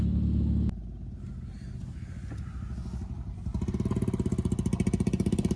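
Steady low engine drone inside a moving car, which cuts off abruptly about half a second in. After a quieter stretch, a fast, evenly pulsing engine comes up a little past the middle and keeps running.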